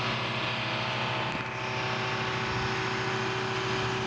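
A machine's motor running steadily: a constant drone of several steady tones under a hiss, with no change in speed.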